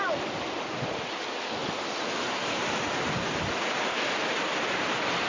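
Steady rush of ocean surf, with some wind on the microphone.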